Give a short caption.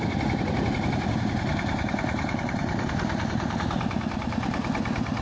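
Diesel engines of a farm tractor and a two-wheeled power tiller running steadily under load in a flooded paddy field, a fast, even chugging.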